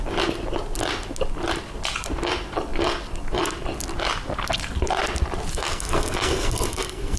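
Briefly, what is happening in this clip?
A person chewing crunchy food, papaya salad and raw vegetables.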